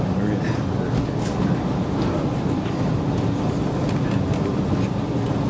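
Steady low rumble of room noise, with faint murmuring voices.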